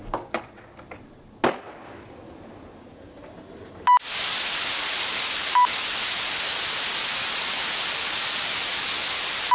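A few sharp clacks of a skateboard popping and landing on concrete, the loudest about one and a half seconds in. Then a loud short beep starts a steady hiss of television static, broken by a second beep, and a third beep as it cuts off suddenly.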